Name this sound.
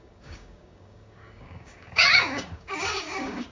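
dog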